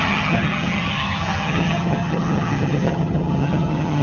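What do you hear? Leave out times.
Chrysler Avenger saloon driven hard through corners.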